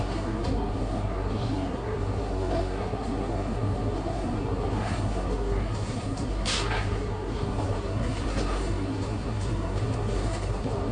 Burgess Road, Southampton, UK - 054 Shopping hum